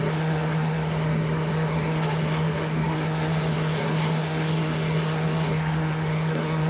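Aquarium filter pump humming steadily at a low pitch over a soft even hiss.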